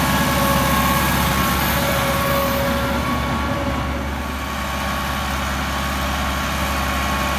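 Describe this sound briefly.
Massey Ferguson 385's four-cylinder diesel engine running steadily under load, pulling a rotavator through dry soil.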